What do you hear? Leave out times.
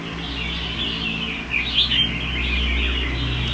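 Dense, continuous chorus of short chirps and calls from caged red-whiskered bulbuls, with a steady low hum underneath.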